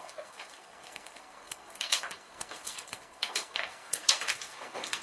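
Small metal parts of an air rifle's filling unit clicking and tapping together as they are handled and fitted by hand, in irregular sharp clicks that come thicker and louder in the second half.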